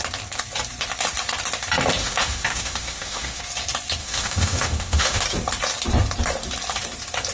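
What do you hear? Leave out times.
Ham slices and bread frying in oil in a nonstick pan: a steady crackling sizzle with scattered sharp pops.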